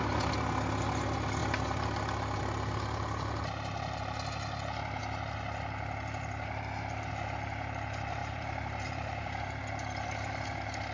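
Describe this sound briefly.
Swaraj 744 XT tractor's three-cylinder diesel engine running steadily while it pulls a rotary tiller through the soil.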